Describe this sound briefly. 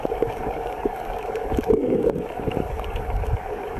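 Muffled underwater noise picked up through a camera housing: water sloshing and gurgling over a steady hum, with scattered small clicks.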